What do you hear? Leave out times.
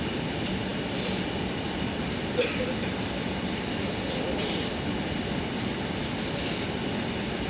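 Airbus A380 passenger cabin noise while taxiing: a steady low rumble of the idling engines and rolling gear, with a few faint knocks.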